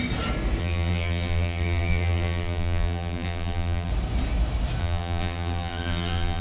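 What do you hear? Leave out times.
An EF510 electric locomotive towing a DE10 diesel locomotive passes at low speed.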